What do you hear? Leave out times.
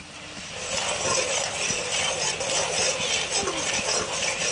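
Oil sizzling and crackling in a kadhai as karonda berries fry.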